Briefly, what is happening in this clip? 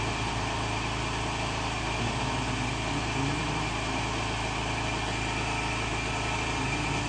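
Container delivery truck's engine running steadily at idle.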